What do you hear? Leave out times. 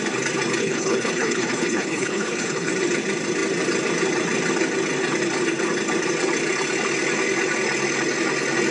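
A steady, unbroken mechanical running sound, with a constant hum of several tones and no change in level.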